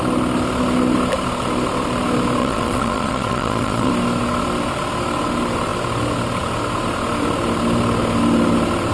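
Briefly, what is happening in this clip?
A steady low engine hum with a few slight swells in loudness, like a motor running at idle.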